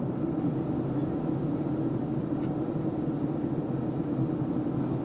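Steady cabin noise of a Boeing 737-700 in flight: an even hum of its CFM56-7B engines and the airflow over the fuselage, heard from a window seat.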